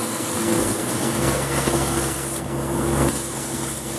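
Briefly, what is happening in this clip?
Air plasma cutter with a non-pilot-arc contact torch cutting steel plate: a steady hiss from the arc and its air jet. Under it runs the steady hum of a sawdust extraction blower drawing air down through the table.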